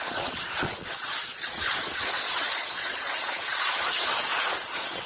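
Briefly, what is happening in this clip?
Giessbach Falls waterfall cascading over rocks: a steady, loud rush of falling water.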